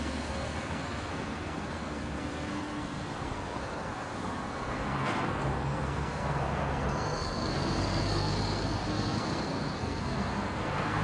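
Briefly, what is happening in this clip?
Road traffic: vehicle engines running and passing, a steady mix of engine hum and road noise.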